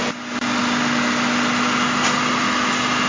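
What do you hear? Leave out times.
Engine of an aircraft tow vehicle running steadily with a low droning hum, shifting abruptly in level a few times.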